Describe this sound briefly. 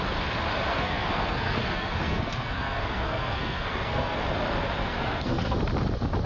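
Pickup truck driving on a dirt track, heard from a camera mounted on its body: heavy wind buffeting on the microphone over a low road and tyre rumble.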